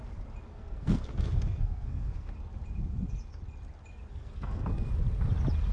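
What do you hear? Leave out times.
Wind buffeting the microphone of a camera moving along a path, a steady low rumble that swells and eases.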